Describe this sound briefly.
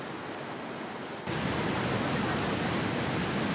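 Waterfalls.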